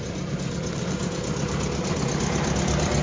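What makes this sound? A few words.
car engine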